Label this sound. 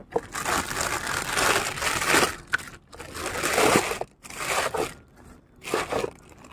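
packaging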